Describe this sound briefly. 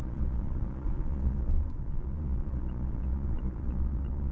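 Car driving on city streets.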